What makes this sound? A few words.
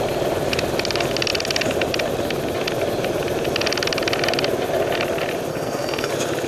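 motorcycle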